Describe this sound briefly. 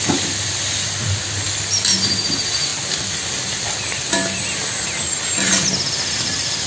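Semolina batter deep-frying in hot oil in an iron kadai: a steady sizzle broken by sharp clicks of metal against the pan.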